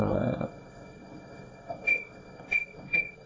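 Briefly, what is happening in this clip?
Gent Xenex fire alarm panel's keypad beeping as its keys are pressed: six short high beeps in two quick groups of three.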